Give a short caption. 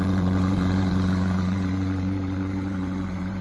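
McLaren Senna's twin-turbo V8 cold starting.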